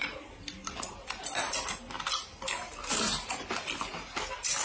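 Chopsticks clicking and scraping against white ceramic rice bowls during eating, many small irregular clicks.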